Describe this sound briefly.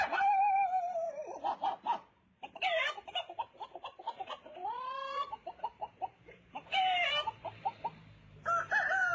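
A man imitating animal calls with his voice.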